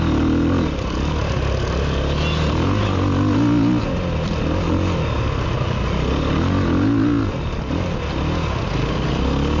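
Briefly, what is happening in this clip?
Enduro dirt bike engine heard from onboard, revving up and down as it shifts through the gears over a rough dirt track.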